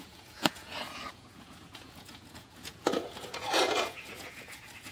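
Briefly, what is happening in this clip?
Metal spatula scraping through thick curry in a metal wok and clinking against the wok and a metal plate as the curry is served out.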